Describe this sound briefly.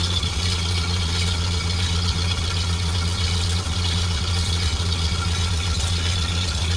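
Maruti Gypsy's engine running steadily in gear, driving the bare hub so that the newly fitted brake disc spins freely. Short, high ticks come and go over the steady hum.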